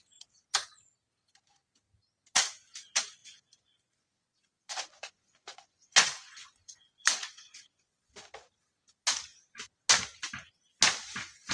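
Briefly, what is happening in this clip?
Machete hacking at bamboo: sharp chopping strikes in quick bursts.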